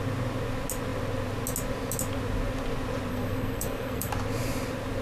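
Scattered sharp clicks of a computer mouse and keyboard, about eight, some in quick pairs, over a steady low hum.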